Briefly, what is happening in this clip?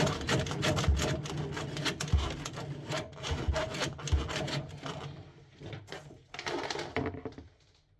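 Coiled steel drain snake cable being fed and turned down a blocked PVC kitchen waste pipe, rasping and scraping against the pipe with many sharp clicks.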